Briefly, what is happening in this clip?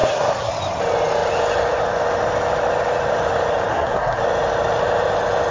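Huina 1593 radio-controlled excavators and a radio-controlled Volvo A40G articulated dump truck running, giving a loud, steady mechanical whirring that dips briefly a few times.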